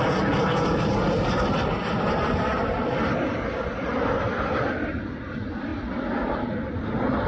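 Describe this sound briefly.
Twin-engine Boeing Super Hornet fighter jet passing low on landing approach with its gear down.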